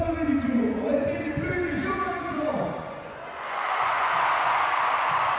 Just before the scout k8strax race begins, the race manager asks the scouts to shout as much as they can. And just after that, he said : I will ask the boys to shout as girls, and I will ask the girls to shout as boys ! That's why it's quite strange ! A scout race without shouting doesn't exists !
Mons, Belgium, 21 October 2017